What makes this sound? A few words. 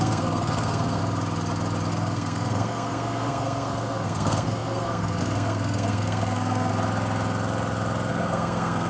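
mini dumper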